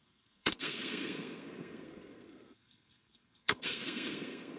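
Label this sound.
rifle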